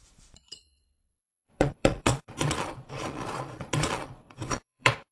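Moka pot knocked down on a table three times in quick succession, then a scraping, rasping noise for about two seconds as its halves are twisted apart, and two more sharp knocks near the end, the last with a short metallic ring.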